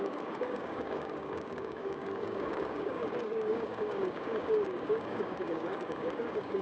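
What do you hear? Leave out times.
Steady road and tyre noise inside a car cruising at highway speed, with a faint radio voice running underneath.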